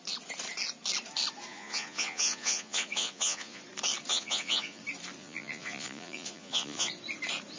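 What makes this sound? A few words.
heron chick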